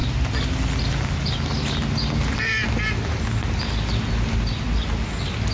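A duck quacking: a quick run of two or three calls a little past the middle, over a steady low background rumble.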